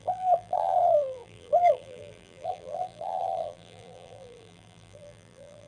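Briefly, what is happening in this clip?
Spotted dove cooing.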